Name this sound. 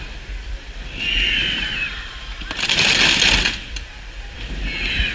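shakers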